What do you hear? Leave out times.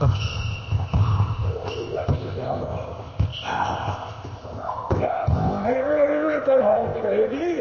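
A basketball being dribbled and bouncing on a hard court in repeated thuds, with players' voices calling out over it.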